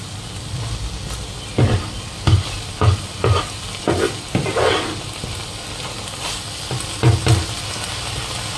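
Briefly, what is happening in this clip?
Spinach and sweet corn sizzling in a non-stick frying pan while a spatula stirs them, scraping and knocking against the pan in irregular clusters.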